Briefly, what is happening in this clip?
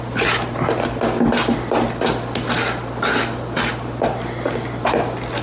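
A spoon clinking and scraping against a stainless steel mixing bowl while stirring a thick white mixture, in quick, irregular strokes.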